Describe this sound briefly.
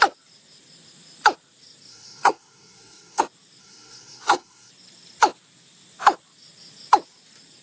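Watercock calling: a long series of short, clipped notes, each dropping slightly in pitch.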